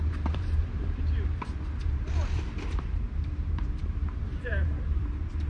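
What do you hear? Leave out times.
Open-air ambience: a steady low rumble, like wind on the microphone or distant traffic, runs throughout, with scattered sharp taps and a few short chirps.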